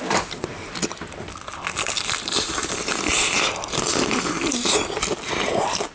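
Biting into and chewing a crispy fried chicken drumstick held by hand, its crust crunching and crackling in many short clicks that build after about a second.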